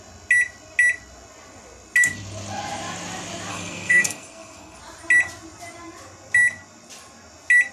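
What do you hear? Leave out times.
LG microwave oven's touch panel beeping as its keys are pressed one after another, about fifteen short high beeps, showing that the newly fitted membrane keys respond.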